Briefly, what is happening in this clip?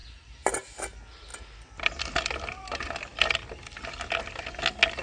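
Water splashing and dripping in a steel bowl as lumps of white bait are dipped in it, amid many small irregular clicks and knocks of handling.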